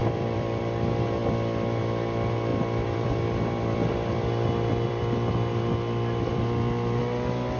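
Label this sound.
outboard motor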